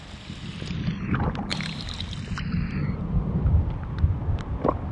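Shallow muddy pond water sloshing and splashing, with a few short splashes, over a steady low wind rumble on the microphone.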